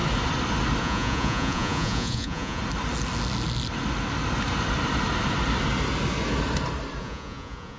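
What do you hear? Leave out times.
Oil burner motor and fuel pump running with a steady whir while the pump is bled into a bucket.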